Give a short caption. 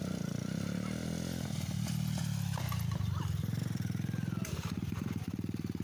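Small motorcycle engine running close by.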